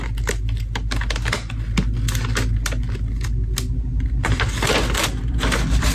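Paper stickers being handled and pressed onto a journal page: irregular light clicks and rustles, growing denser and louder near the end.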